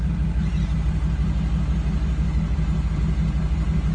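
Seaplane engine and propeller running steadily with an even low pulsing throb, heard from inside the cabin.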